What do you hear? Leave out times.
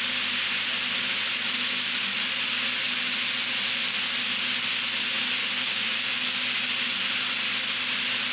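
Long HO scale model freight train of gondolas on metal wheelsets rolling around a helix of Bachmann EZ nickel silver track: a loud, steady hiss of many wheels on rails over a steady low hum.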